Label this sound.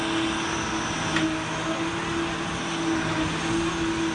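amphibious vehicle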